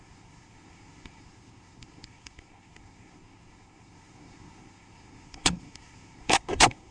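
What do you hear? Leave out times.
Honda CRF 450R dirt bike's single-cylinder four-stroke engine running as it is ridden along the trail, its note rising and falling a little.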